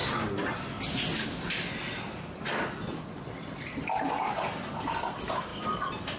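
A drink pouring from a glass pitcher into a glass, with a few light clinks of tableware.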